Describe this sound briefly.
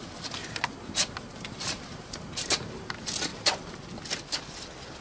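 Small twig-and-stick campfire crackling.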